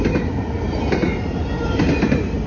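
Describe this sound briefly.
Freight cars of a long CN train rolling past close by.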